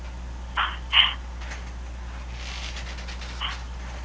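A pause on a conference-call phone line: a steady low line hum, with two short faint sounds about a second in and one more near the end.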